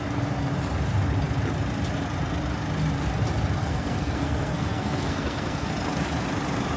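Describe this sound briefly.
Engine of a heavy vehicle running steadily.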